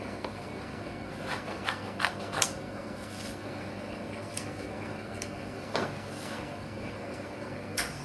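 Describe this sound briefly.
Scissors snipping and hands handling soft cast padding: a few scattered short snips and rubs, over a steady low hum in the room.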